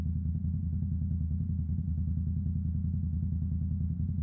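ATV engine running steadily at idle, a low, even rumble with fast regular pulses.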